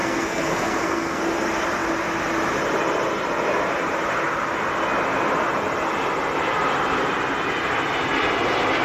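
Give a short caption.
Airbus A350 jet engines (Rolls-Royce Trent XWB turbofans), loud and steady.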